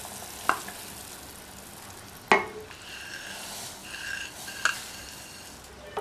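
Wooden spoon stirring wheat rava into boiling water in a steel saucepan: a steady hiss from the boiling pot, broken by about five sharp knocks of the spoon against the pan, the loudest about two seconds in.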